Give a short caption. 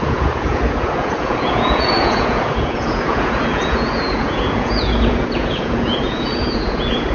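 Outdoor street ambience.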